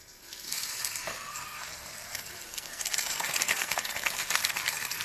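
Hot pasta-cooking water and macaroni being poured from a large metal pot into a perforated steel colander, splashing and hissing through the strainer as the cooked pasta is drained. The pouring grows heavier and more spattery from about two and a half seconds in.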